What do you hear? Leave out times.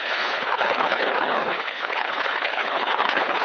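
Wind rushing over the microphone on a moving ferry's open deck, swelling and easing in gusts, over the wash of the sea.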